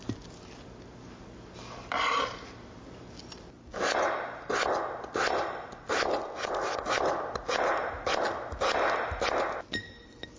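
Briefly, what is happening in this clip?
Handling of kitchenware.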